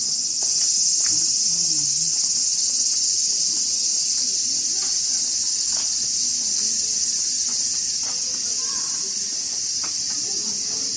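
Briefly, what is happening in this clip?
Cicadas singing in a dense, steady, high-pitched chorus that carries unbroken through the whole stretch, with faint voices and small scattered sounds far beneath it.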